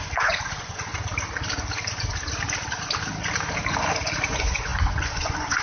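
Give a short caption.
Shallow water trickling and splashing as hands move a plastic mesh basket of catfish fry about in a few centimetres of pond water.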